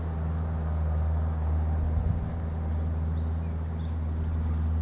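Outdoor rural ambience: a steady low hum with faint, short high chirps of distant small birds scattered through the middle.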